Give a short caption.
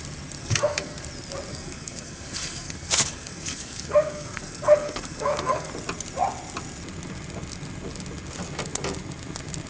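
Wood fire crackling and hissing in a hearth.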